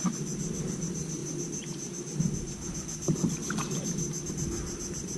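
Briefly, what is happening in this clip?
Steady chorus of insects, a high continuous pulsing buzz, over a low rumble.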